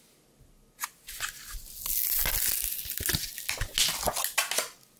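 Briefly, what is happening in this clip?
Bursts of crackly, crunchy handling noise with quiet gaps between: glitter shaken from a plastic jar and pattering onto clear slime in a glass dish.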